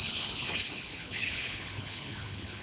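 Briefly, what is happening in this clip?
Double-stack intermodal container train rolling past: steady rumble of the well cars' wheels on the rails.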